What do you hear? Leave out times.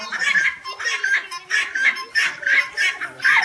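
A mixed flock of farmyard poultry, turkeys and chickens, calling, with short calls following one another throughout.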